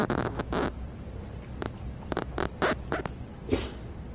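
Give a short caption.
A puppy licking and nibbling at a small piece of sweet potato on a tile floor.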